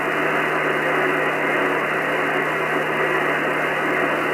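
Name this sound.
radio receiver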